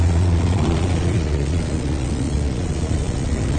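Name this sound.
spray gun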